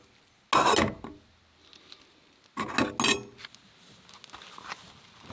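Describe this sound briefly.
Camp-stove cooking sounds: a small metal pot clinking on the stove grate and water pouring.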